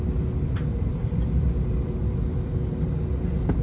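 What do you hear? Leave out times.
Steady cabin drone inside a stationary Airbus A321-200: a low rumble with two steady hums and a few faint clicks.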